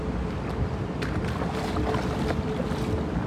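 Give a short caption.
Wind rushing over a phone microphone above a shallow river.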